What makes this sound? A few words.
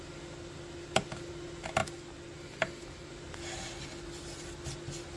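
carving tool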